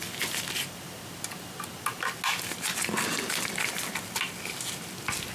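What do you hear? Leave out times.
Small metallic clicks, ticks and scrapes as a small Phillips screwdriver drives screws into the metal drive caddy around a 2.5-inch SSD, with the caddy and drive being handled.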